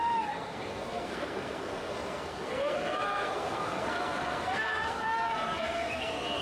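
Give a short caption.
Spectators cheering on swimmers in an indoor pool.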